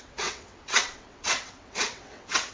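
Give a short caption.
Hand-twisted glass pepper mill grinding black peppercorns.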